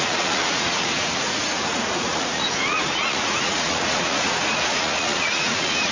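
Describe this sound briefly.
Steady rushing noise like sea surf.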